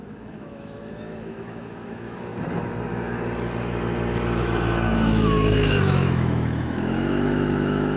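A motor vehicle's engine approaching and passing close by. It grows louder, drops in pitch as it goes past about five and a half seconds in, then fades away.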